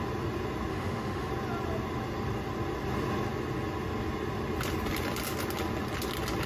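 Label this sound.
wooden spoon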